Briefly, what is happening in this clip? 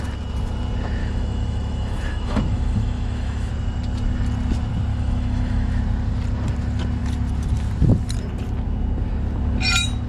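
Peterbilt 337 rollback tow truck's diesel engine running steadily at a raised idle.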